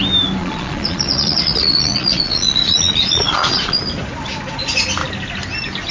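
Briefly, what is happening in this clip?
Aviary birds chirping and twittering: many quick high chirps and short rapid runs of notes throughout, with a few brief knocks.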